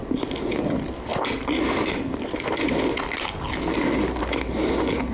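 Close-miked chewing of whole-wheat bread with honey, a steady run of soft, moist bites and chews. Two sharp clicks break in, about halfway through and again near the end.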